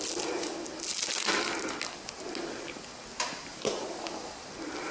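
Disposable plastic piping bag crinkling and rustling in the hands as it is squeezed to pipe marshmallow, loudest about a second in, with a few sharp crackles after.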